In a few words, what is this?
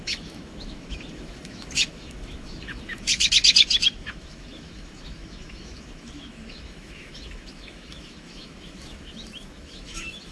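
songbird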